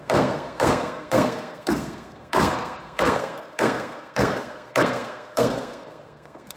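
Hammer blows on a truck's headlight mounting: about ten sharp strikes at a steady pace of roughly two a second, each dying away quickly, stopping about five and a half seconds in. A few faint clicks follow near the end.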